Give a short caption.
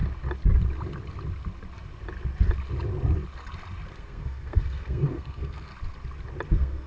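River water splashing and gurgling against the hull of an inflatable kayak as it moves downstream, with wind rumbling on the microphone and scattered short knocks.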